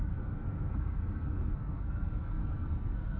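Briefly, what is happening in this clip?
Steady road noise of a car driving at highway speed, heard inside the cabin: a low rumble of tyres and engine with a faint steady high tone above it.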